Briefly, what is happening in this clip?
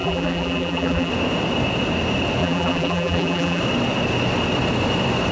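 Two English Electric Class 40 diesel locomotives passing at low speed, their 16-cylinder turbocharged engines running under a steady high whistle.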